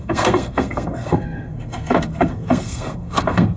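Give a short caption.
Irregular light clicks and knocks of plastic and aluminium as a replacement radiator is handled and worked into its mounts. Some strokes come close together.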